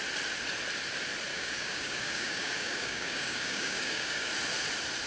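Steady rushing hiss of surf breaking and washing over rocks along the shoreline.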